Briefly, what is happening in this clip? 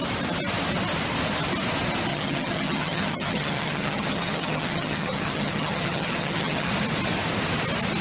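Hot thermal spring water pouring in a small waterfall over travertine rock, heard close up as a steady, unbroken rush.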